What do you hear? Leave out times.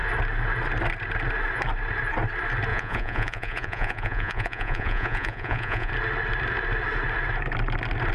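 Downhill mountain bike riding over a rocky dirt trail, heard from a camera on the front fork: continuous rattling and clatter of the bike over stones and roots, with a steady rush of tyre noise.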